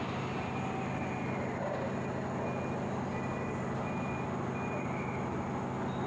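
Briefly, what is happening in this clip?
Steady outdoor background noise of vehicle traffic and the rail yard, with no distinct train passing. Faint short high beeps repeat through most of it.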